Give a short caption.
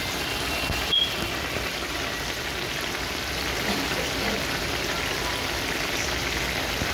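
Food sizzling and bubbling as it simmers on a stove, heard as a steady crackling hiss with scattered small pops.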